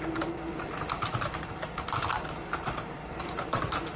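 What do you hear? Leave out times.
Typing on an IBM ThinkPad X31 laptop keyboard: a faint, irregular run of quick key clicks, with a few louder bursts of keystrokes.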